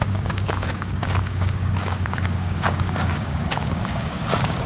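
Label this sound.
footsteps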